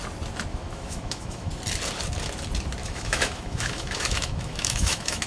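Plastic bags crinkling and rustling in the hands as vacuum-sealed food packs are put into a second bag, in irregular crackly bursts.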